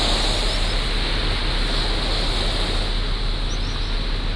清水溼地, Nangan Township - Standing on the bridge
Standing on the bridge, Sound tide